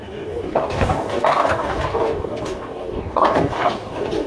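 Bowling balls rolling down wooden lanes and striking pins, with clattering pin crashes about a second in and again about three and a half seconds in, over the steady din of the alley.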